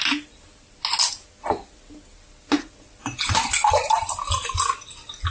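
Plastic bottle of sparkling mineral water opened, with a short hiss from the cap about half a second in and a few clicks. It is then poured into a glass, splashing and fizzing for about a second and a half.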